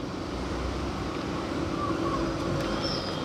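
1997 Honda Civic moving off slowly on a test drive, its engine and tyre noise building up and then holding steady. Near the end a faint high-pitched squeal comes in, the little noise the owners put down to the brake disc's dust shield rubbing.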